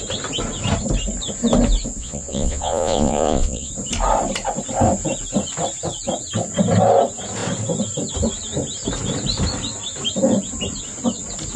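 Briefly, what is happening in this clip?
Many newly hatched chicks peeping in quick, high chirps.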